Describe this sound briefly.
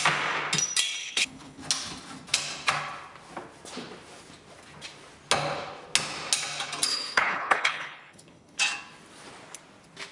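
Hammer blows driving bicycle headset cups into the head tube of a frame, struck through a length of plastic pipe used as a drift: a series of sharp, irregular strikes, some with a brief ringing.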